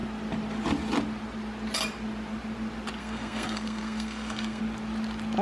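A few light clinks and knocks of a metal spoon and dishes around a ceramic cereal bowl, the sharpest about one and a half seconds in, over a steady low hum.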